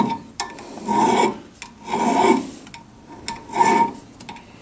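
Hand file rasping across a metal part in four slow, even strokes, about one a second.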